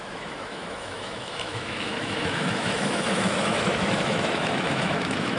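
Dapol Class 22 OO gauge model locomotive hauling a short train of milk tank wagons along the track, its running noise getting louder about one and a half seconds in as the train comes past.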